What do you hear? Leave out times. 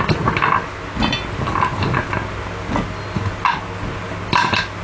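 Hard pieces of dried whole turmeric root dropped by hand into a stainless steel grinder jar, clattering against the steel in irregular knocks, some with a short metallic ring.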